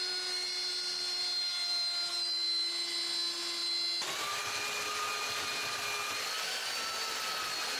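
Handheld wood router motor running with a steady high whine. About halfway through, the sound switches abruptly to a belt sander running on a wooden sign blank, a dense rushing noise.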